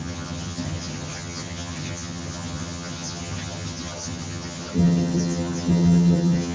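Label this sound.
rain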